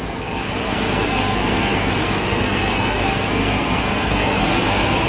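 Tour bus on the move: a steady engine drone under an even rush of road noise.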